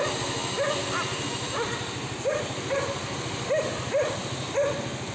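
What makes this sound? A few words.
dog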